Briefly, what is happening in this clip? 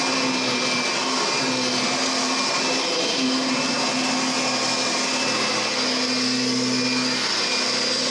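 Upright vacuum cleaner running on carpet, a steady motor hum under the rush of air.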